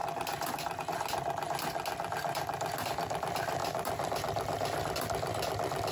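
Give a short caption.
Märklin 16051 live-steam two-cylinder compound model engine running at speed, with a fast, even ticking clatter.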